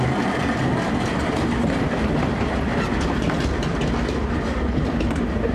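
Log flume lift-hill conveyor belt running as it carries the boat up the incline: a steady mechanical clatter of many small clicks over a low hum.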